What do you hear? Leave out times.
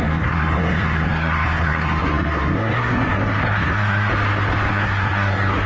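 Exhaust of a 2010 Toyota Corolla XRS's 2.4-litre four-cylinder through a Borla aftermarket system, heard right at the tailpipe while driving.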